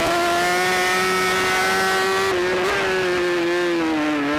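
Racing superbike engine heard onboard at high revs under load: a steady, sustained note that climbs slightly, wavers briefly about halfway, then eases gradually lower, with a small dip near the end. A steady rush of wind noise runs under it.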